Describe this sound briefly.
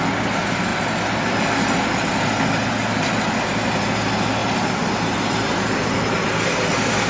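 Diesel engines of asphalt-paving machinery, a paver and a steel-drum roller, running steadily with a constant low hum.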